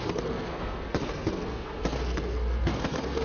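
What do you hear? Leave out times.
Aerial fireworks bursting in a rapid, near-continuous barrage of booms and crackles.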